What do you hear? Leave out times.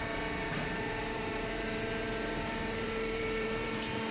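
Hydraulic cardboard baler running: a steady machine hum.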